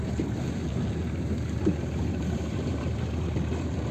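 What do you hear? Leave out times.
A motorboat under way: a steady engine hum mixed with wind and the rush of water.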